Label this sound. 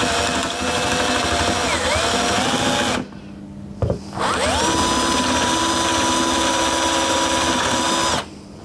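drill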